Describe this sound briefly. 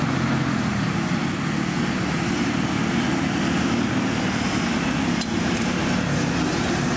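Jeep Wrangler Rubicon's 4.0-litre straight-six engine revving hard on a steep dirt hill climb, its tyres spinning and throwing dirt.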